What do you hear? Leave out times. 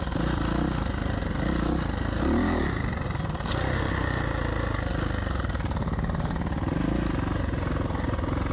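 Suzuki dirt bike engine being ridden hard, revving up and dropping back again and again as the rider accelerates and shifts.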